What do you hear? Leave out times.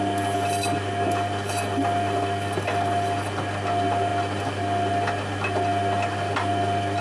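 Zanussi Jet System front-loading washing machine during its wash.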